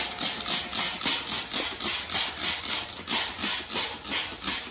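Hand trigger spray bottle being pumped rapidly, about three squeezes a second. Each squeeze gives a short spritz of mist onto corrugated galvanized roofing metal.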